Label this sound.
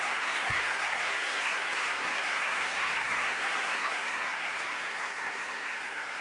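audience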